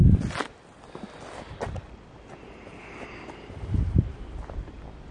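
Footsteps on a gravel and dirt driveway: a burst of low thumps at the very start, then quieter steps with a few faint knocks.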